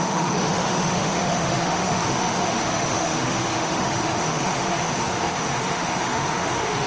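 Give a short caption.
Snack-food extruder line running: a steady machine drone with a thin, steady high whine.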